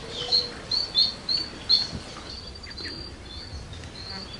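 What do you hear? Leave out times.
A bird calling.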